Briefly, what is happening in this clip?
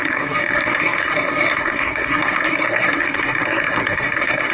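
Steady ride noise from a moving rider's camera: wind on the microphone, tyre and road noise and passing traffic.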